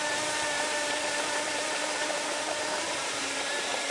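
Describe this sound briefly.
Waterfall rushing steadily, a dense, even roar of falling water. Behind it runs a steady, unchanging motor-like drone.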